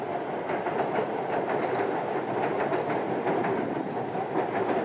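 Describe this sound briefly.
Joshin Electric Railway train crossing a steel girder bridge: a rumble with wheels clacking over the rail joints.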